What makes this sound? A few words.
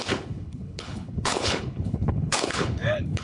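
rifle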